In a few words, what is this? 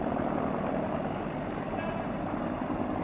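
helicopter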